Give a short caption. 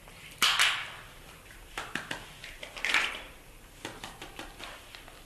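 Baby macaque sucking and smacking on a milk bottle: irregular short clicks and little squeaks.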